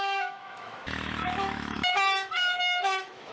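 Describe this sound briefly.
A rapid string of French train horns. The trains give short, steady, pitched blasts, one after another, at several different pitches, with the noise of passing trains between them.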